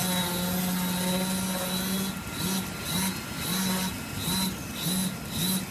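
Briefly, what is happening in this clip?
CNC vibration-knife cutting machine cutting corrugated cardboard: a steady mechanical hum with a low buzz that starts and stops in many short spurts.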